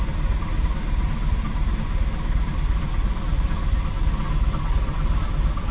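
A small ferry's engine running at a steady rumble with an even low throb, heard from on board.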